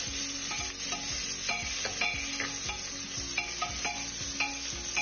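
Sliced onions and green chillies sizzling in oil in an aluminium pressure cooker, with a slotted spatula scraping and knocking against the pot about twice a second as they are stirred.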